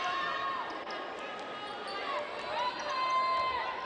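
A basketball being dribbled on a hardwood arena court, over the arena's general noise. Two long, high-pitched held sounds of about a second each come early and again near the end.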